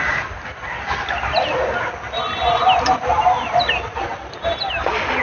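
Birds calling: a short, falling chirp repeated about once a second.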